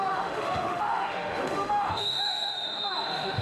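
Wrestling shoes squeaking repeatedly on the mat as the wrestlers push and step, with a few low thuds of feet, over background voices in a large hall. Just past halfway a steady high tone sounds for about a second and a half.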